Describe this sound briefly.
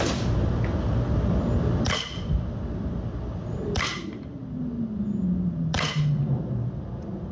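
Evanix Viper .30-caliber semi-automatic PCP air pistol, fitted with its moderator, firing pellets.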